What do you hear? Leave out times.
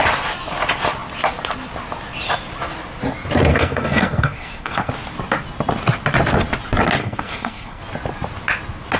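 A hand kneading oily flour dough in a plastic bowl.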